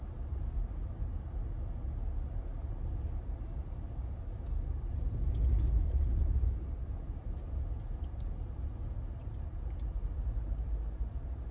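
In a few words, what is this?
car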